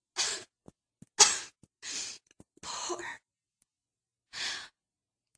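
A woman sobbing: about six short, breathy gasping sobs with pauses between them.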